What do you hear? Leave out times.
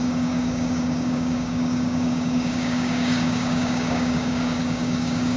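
Fire engine running at a steady high idle to drive its water pump while a hose line is in use, a loud unbroken engine drone with a constant hum.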